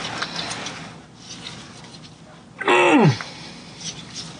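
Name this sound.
ratchet wrench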